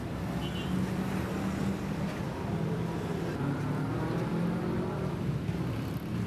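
Steady low hum of street traffic, with the faint sound of an engine passing about halfway through.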